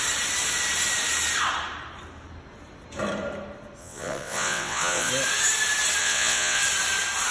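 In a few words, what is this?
power tool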